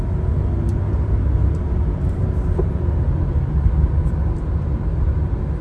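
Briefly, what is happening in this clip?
A 2002 Chevrolet Impala LS with the 3.8-litre 3800 V6 driving, heard from inside the cabin: a steady low rumble of engine and road noise.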